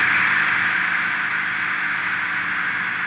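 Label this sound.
noise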